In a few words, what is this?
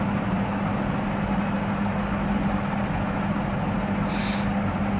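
hum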